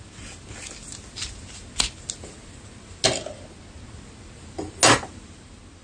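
Handling of a small collaged notebook: light paper rustles and a few sharp clicks and taps as the pages are held and pressed, the loudest tap about five seconds in.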